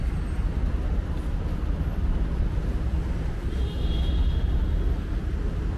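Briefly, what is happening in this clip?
Steady low rumble of city street traffic from cars driving along the road alongside.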